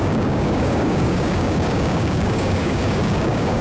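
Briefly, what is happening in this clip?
Thunderstorm loud enough to overload the microphone: a constant rush of noise.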